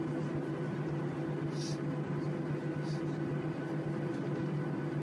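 Jet airliner's engines and cabin hum heard from inside the passenger cabin as the plane moves on the ground: a steady drone with no rise in pitch. Two short hisses come about one and a half and two and a half seconds in.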